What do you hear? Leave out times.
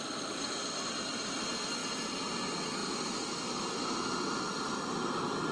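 L-39 Albatros jet trainer's single turbofan engine running as the jet taxis past.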